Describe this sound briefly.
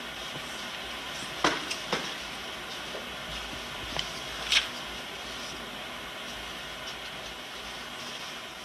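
Karate sparring: scattered sharp slaps and thuds of punches and kicks landing on padded sparring gloves and foot pads, about a dozen in all.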